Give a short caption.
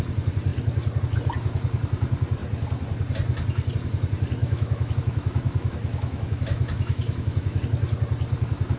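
A small engine or motor running steadily at idle, a fast, even low pulse, with a few faint clicks over it.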